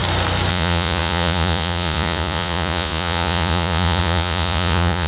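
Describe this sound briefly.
Continuous flux-cored arc welding with 1/16-inch XLR-8 self-shielded wire at about 25.5 volts: a steady hiss and crackle of the arc as a horizontal bead is run.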